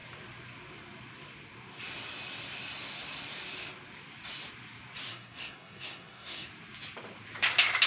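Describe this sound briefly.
Aerosol spray paint can hissing in several short bursts with quieter pauses between, as white paint is sprayed on in patches.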